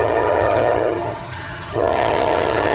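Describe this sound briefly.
Horn of the CSX freight's lead diesel locomotive, a GE ES44AH, sounding a repeated pattern of long and short blasts, the signal for a grade crossing, growing louder as the train approaches.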